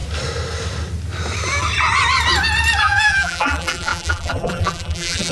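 A man laughing: a high, wavering cackle that sinks in pitch as it trails off, with a sharp click just after it.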